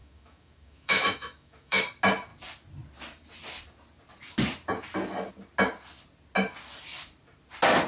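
A metal spatula clinking and scraping against a wok-style pan as a beef and vegetable stir fry is stirred and scooped. There are about seven sharp clinks, roughly a second apart, with soft scraping in between.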